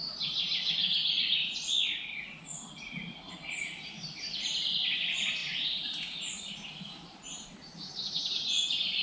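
Songbirds singing: phrase after phrase of high chirping notes, each about a second long with brief gaps between.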